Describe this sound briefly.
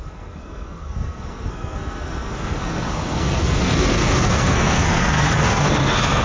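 Electric train approaching and passing at speed.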